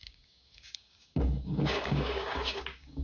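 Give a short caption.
Handling noise of antennas being unscrewed and screwed onto handheld ham radios: irregular scratching, rubbing and small clicks at the threaded connectors, with a few sharper knocks as the radios are handled on the table.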